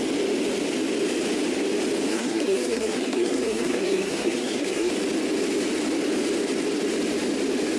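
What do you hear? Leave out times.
Loaded coal gondola wagons of a long freight train rolling past, their steel wheels on the rails making a steady, loud, unbroken noise.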